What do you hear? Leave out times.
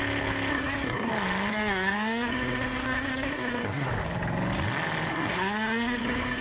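Demolition derby car's engine running loud through open upright headers. It is held at steady high revs.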